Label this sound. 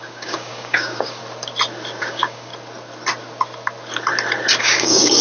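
SSD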